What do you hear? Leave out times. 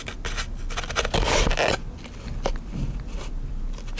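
Kitten eating wet cat food from a plate: close, wet chewing and smacking made of many small clicks.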